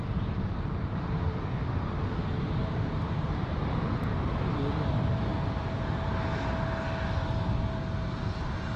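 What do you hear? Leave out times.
Jet airliner engines passing close.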